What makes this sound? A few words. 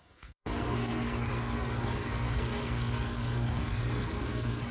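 insect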